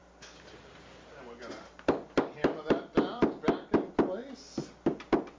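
Wooden upholstery mallet striking the chair repeatedly, a quick, even run of sharp knocks at about three to four a second that starts about two seconds in.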